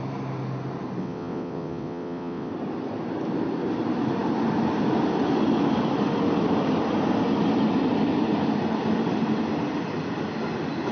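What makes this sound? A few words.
freight train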